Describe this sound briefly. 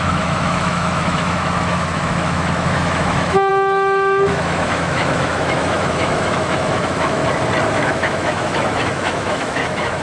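Diesel locomotive on a sugar cane tramway hauling empty cane bins, its engine running steadily and growing louder as it comes close.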